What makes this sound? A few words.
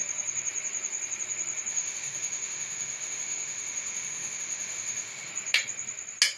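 whine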